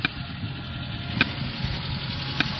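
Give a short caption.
Outdoor ambience of a walk.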